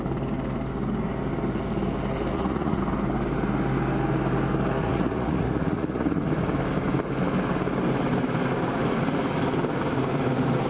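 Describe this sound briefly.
RAF Westland Sea King search-and-rescue helicopter approaching, its rotor and turbine noise growing from a faint low rumble to a loud, steady drone as it flies in low.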